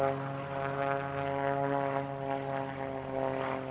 Grobnik, aerodrom, aero show
Aero-show @ Grobnik field.
Pilatus plane in air.